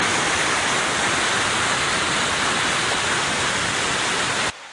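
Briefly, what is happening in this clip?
Alpine mountain stream rushing over rocks, a steady roar of water.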